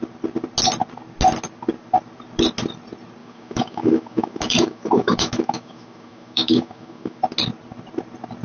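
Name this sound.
tissue handling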